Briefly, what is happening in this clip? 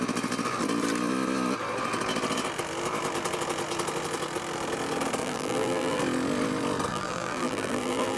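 Kawasaki KX250 dirt bike engine running under way, its pitch rising and falling as the throttle is worked through the gears.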